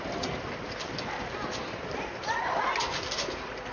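A short bird call, a few quick wavering notes about two and a half seconds in, over a steady background hiss.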